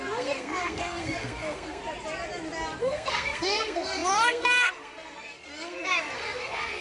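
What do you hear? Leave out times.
Many children's voices talking and calling out at once, overlapping, with an adult voice among them.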